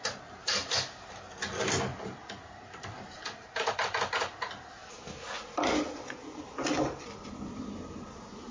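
Small clicks and taps of a long jigsaw blade being fitted into a Bosch PST 650 jigsaw's blade clamp and handled against the acrylic jig plate. A quick run of clicks comes about halfway through, and the loudest knock follows a moment later.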